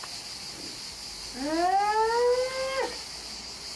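A dog's long drawn-out whining call, rising in pitch and then held for about a second and a half before breaking off sharply.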